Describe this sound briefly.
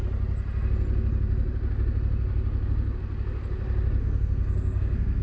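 Adventure motorcycle's engine running at low revs.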